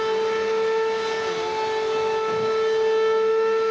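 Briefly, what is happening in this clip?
Bissell PowerForce Compact bagless upright vacuum cleaner running as it vacuums a rug: a loud, steady, high motor whine, its pitch dipping slightly now and then.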